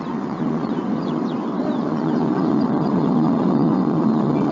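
A low rushing roar that grows steadily louder, with faint, quick high chirps like small birds calling over it.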